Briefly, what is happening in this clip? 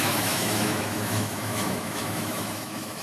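Double-stack intermodal container train rolling past at trackside: the steady rolling noise of its well cars' wheels on the rails.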